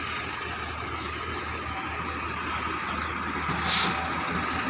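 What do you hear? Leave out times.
Massey Ferguson 385 tractor's diesel engine running steadily as it pulls an empty trolley over rough ground.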